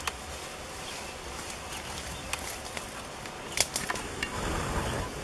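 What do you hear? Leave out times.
Large honey bee swarm buzzing steadily, with scattered sharp clicks from the white fir branch it hangs on being cut and handled.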